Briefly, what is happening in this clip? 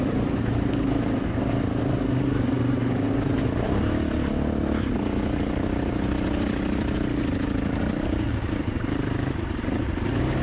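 Dirt bike engine running steadily as the bike is ridden along a trail.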